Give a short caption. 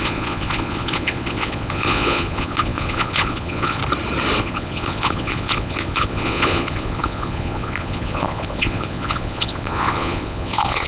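A person chewing and crunching food close to the microphone.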